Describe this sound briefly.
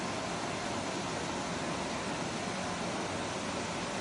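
Large bed-type milling machine running, a steady, even rushing noise with no change in level.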